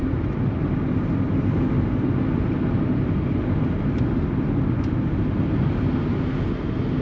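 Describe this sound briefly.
A car driving steadily on an asphalt road, heard from inside the cabin: a low, even rumble of engine and tyre noise.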